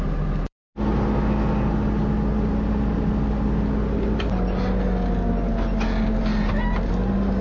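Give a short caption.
Backhoe loader's diesel engine running steadily, its pitch stepping down and back up several times as the digging arm works, with a few sharp knocks.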